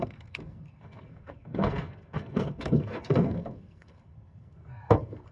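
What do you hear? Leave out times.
Knocks and a scraping clatter as a long-handled landing net is pulled out and handled in a fishing boat.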